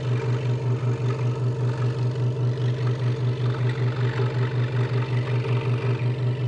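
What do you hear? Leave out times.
Hegner Multicut 2S scroll saw running at a steady speed, its blade stroking up and down through a thin wooden board. A steady hum with a fast, even pulse, and a rasping cutting sound that comes and goes as the wood is fed and turned into the blade.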